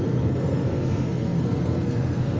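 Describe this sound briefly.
Steady cabin noise of a jet airliner in flight, heard by the window: a low engine drone and rushing airflow.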